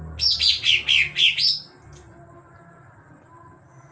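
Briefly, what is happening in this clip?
Caged green leafbird (cucak ijo) singing sparrow-like chirps that it has learned from the Eurasian tree sparrow. It gives two short bursts of quickly falling notes.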